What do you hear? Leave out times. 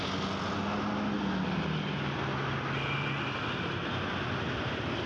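Intercity coach's diesel engine pulling away and passing close by, loud under acceleration.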